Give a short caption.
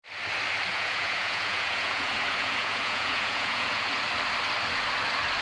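Water of a shallow, rocky creek running over a bed of rounded stones.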